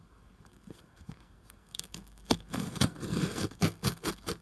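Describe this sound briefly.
Utility knife slicing along the packing tape and cardboard of a parcel, with irregular scraping, rustling and handling of the box.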